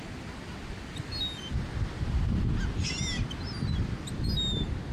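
Gulls calling: short high falling cries, with a harsher call with several overtones about two and a half seconds in and another near the end, over a steady low rumble of wind and surf.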